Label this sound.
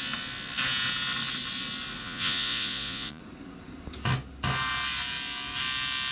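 welder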